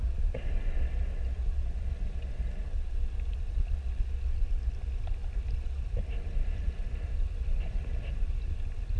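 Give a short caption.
Muffled low underwater rumble picked up by a submerged camera.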